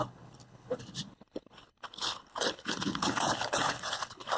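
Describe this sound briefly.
Footsteps crunching over dry leaves and forest litter.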